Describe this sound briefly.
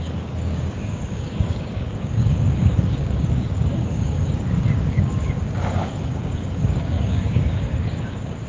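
Rural outdoor ambience: a steady high insect drone with scattered short bird chirps.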